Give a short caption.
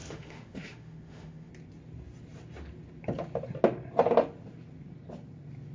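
Clatter of kitchen items being handled.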